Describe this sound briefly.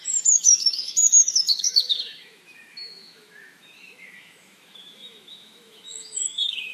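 Songbirds singing.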